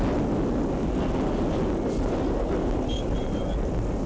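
Vintage IND R1/9 subway car running at speed, heard from inside the car: a loud, steady rumble of the train on the rails. A few brief, thin, high squeals come in about three seconds in.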